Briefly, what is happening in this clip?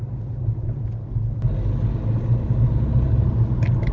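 A car's engine and road noise heard from inside the cabin, a steady low rumble while driving at walking pace.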